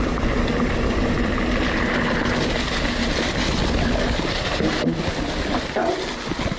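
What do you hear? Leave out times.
Wind rushing over an action camera's microphone and mountain bike tyres rolling over a leaf-strewn dirt trail at speed.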